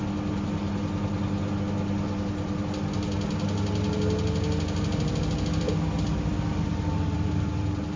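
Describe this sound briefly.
Miele W1 front-loading washing machine's drum speeding up into a spin.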